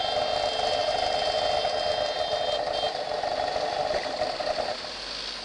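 Two-stroke scooter engines running in a slow-moving pack, led by the Vespa PX's own engine close to the microphone, with a steady drone and some rattle. The drone eases off about four and a half seconds in.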